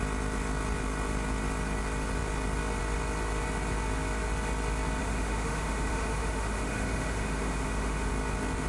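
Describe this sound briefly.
Honda CBR250RR's parallel-twin engine running at a steady engine speed while the bike rides along.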